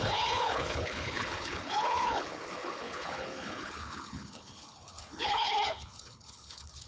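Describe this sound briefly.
Goats bleating.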